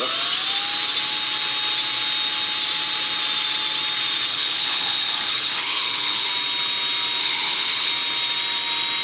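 DeWalt cordless drill running steadily, spinning a homemade polishing adapter inside the corroded bore of an aluminium ATV brake master cylinder. It spins up at the start, speeds up slightly about six seconds in and stops just before the end.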